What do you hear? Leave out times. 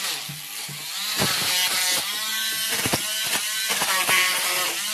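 Corded electric rotary hammer with a chisel bit running in hammer mode, chipping old plaster off a brick wall with a steady, rapid hammering.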